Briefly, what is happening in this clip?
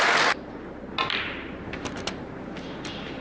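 Snooker balls clicking sharply a few times.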